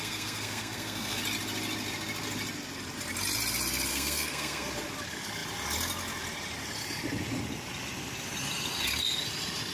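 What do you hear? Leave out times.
Diesel engines of Kubota DC-70 tracked rice combine harvesters running as the machines drive across the field.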